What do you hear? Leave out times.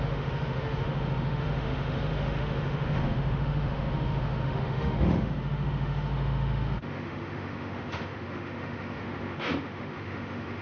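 Heavy vehicle engine running steadily at a constant speed.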